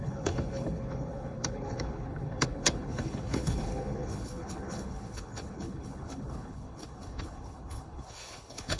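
Hand screwdriver taking a screw out of a plastic console tray: a few light clicks and scrapes of metal on plastic, over a low steady rumble.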